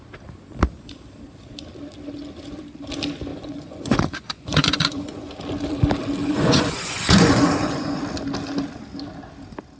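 Mountain bike riding by on a dirt track: tyres crunching over loose dirt with rattling knocks, two louder clatters about four and a half and seven seconds in, over a faint steady hum. The sound cuts out near the end.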